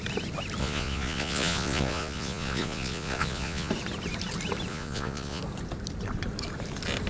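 Water sloshing against a small inflatable boat, with a few light knocks.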